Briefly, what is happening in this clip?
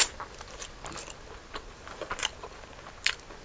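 A person eating by hand: biting into curried meat and chewing, with irregular wet smacks and crunches.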